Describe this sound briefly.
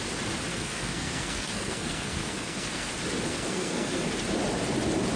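Thunder rumbling over steady rain.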